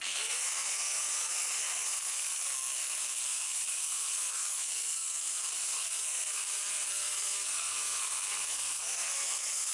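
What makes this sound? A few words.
angle grinder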